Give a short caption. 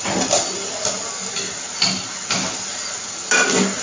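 Mutton spleen pieces going into onions frying in oil in an aluminium pressure cooker: a soft sizzle, with scattered clicks and knocks of a metal spoon against the pot as they are stirred.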